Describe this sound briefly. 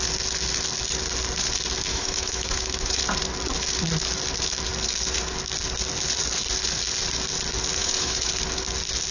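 Food sizzling on a tabletop hot plate: a steady crackling hiss.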